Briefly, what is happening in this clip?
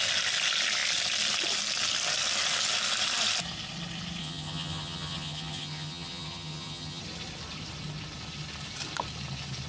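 A small turmeric-coated fish sizzling loudly as it goes into hot oil in an iron wok.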